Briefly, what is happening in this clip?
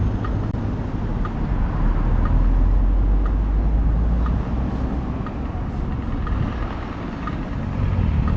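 Street noise heard from a moving bicycle: a steady rush of road noise with low rumbling from motor traffic that swells and fades.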